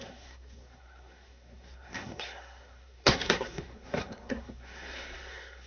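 A freestanding folding table with metal legs being handled, legs locked out and the table set on its feet on the floor: quiet rustling and small knocks, then one sharp thunk about three seconds in, followed by a few lighter knocks as it settles.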